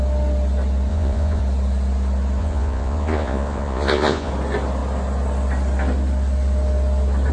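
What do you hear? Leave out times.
Hydraulic excavator's diesel engine running steadily as it works.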